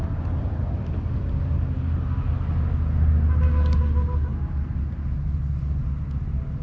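Low, steady rumble that swells for a second or so about three seconds in, with a faint hum and a couple of light clicks.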